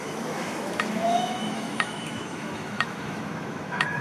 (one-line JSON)
{"title": "Amsterdam, Nederlands - Red light", "date": "2019-03-28 11:00:00", "description": "The sound of a red light into a dense traffic, tramways breaking through and planes from the Schiphol airport.", "latitude": "52.37", "longitude": "4.89", "altitude": "3", "timezone": "Europe/Amsterdam"}